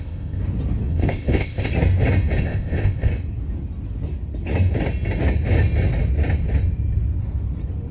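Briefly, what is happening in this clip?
Freight train cars rolling past slowly over the rails.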